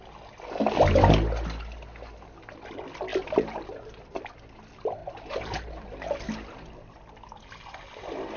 Novigrad, Croatia - square hole
sounds of sea from inside of the square hole
14 July 2013